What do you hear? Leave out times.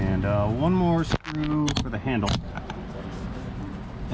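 Plastic door-panel clips clicking as a car's interior door trim panel is pressed back onto the door, with sharp clicks scattered through. Under them, a car engine runs in two long stretches.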